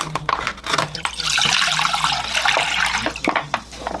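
Kitchen scissors snipping open a pouch of bone broth, then the broth pouring and splashing into a saucepan for about two seconds.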